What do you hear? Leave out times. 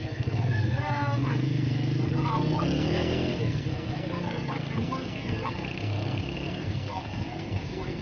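Street traffic.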